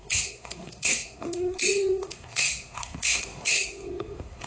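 Piezo igniter of a long-neck utility lighter clicked about eight times in a row, trying to light a candle wick without the flame catching: the lighter is likely out of gas.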